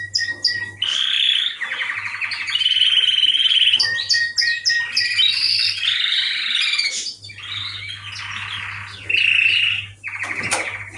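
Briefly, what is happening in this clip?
Domestic canary singing: long phrases of rapid trills and rolls broken by short pauses, with a few brief clear held whistle notes.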